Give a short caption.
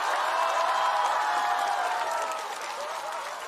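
Studio audience applauding.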